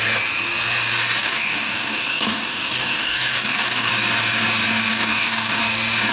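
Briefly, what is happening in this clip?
Pendant drill (flex-shaft rotary tool) running steadily with a 21 mm white nylon wheel brush spinning against a metal ingot pendant, buffing around its jump ring and top loop; a steady high whine over a low hum.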